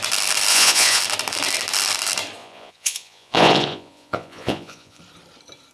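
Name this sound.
grinder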